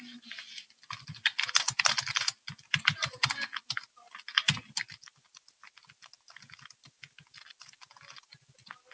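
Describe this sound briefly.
Typing on a computer keyboard.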